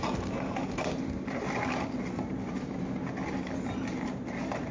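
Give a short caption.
Fingers handling and picking at a small cardboard blind box: light scratching and a few sharp clicks.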